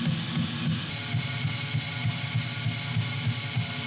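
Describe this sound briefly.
Belt grinder with a waterfall platen running slowly while a steel knife blade is ground freehand against the abrasive belt.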